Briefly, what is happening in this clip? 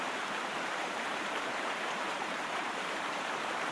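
Steady rush of white water pouring down the face of a sloping weir, an even, unbroken sound.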